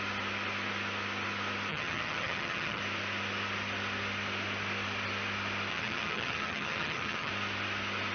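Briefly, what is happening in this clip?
Steady electric hum with an even hiss, as from aquarium equipment such as an air pump or filter running.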